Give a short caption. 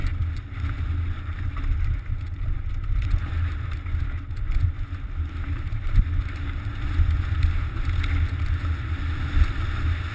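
Mountain bike rolling fast down a rocky, gravelly trail: tyres crunching over loose stone and the bike rattling, with wind buffeting the camera microphone as a steady low rumble.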